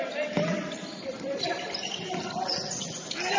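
Futsal being played on a wooden indoor court: several sharp kicks of the ball, shoes squeaking on the floor, and players calling out, all echoing in the large hall.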